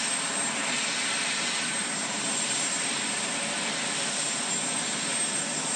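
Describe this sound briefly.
Aircraft engines running steadily at a constant level, with a continuous high-pitched whine over the noise.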